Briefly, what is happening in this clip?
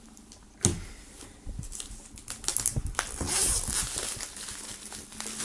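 Plastic shrink-wrap film being slit with a knife and pulled off a hardcover box, crinkling and rustling.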